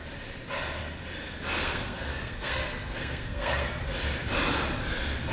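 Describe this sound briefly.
A man breathing hard and deep from exertion while doing bent-over dumbbell rows.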